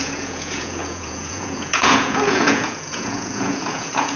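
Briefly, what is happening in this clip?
A child's bicycle with training wheels being wheeled over rough concrete, its wheels and loose parts rattling and clicking unevenly.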